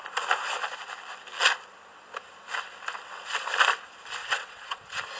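Rustling, crinkling and clicking of a cloth superhero costume and mask being pulled onto a small animal, in irregular short bursts. A louder rushing noise comes in near the end.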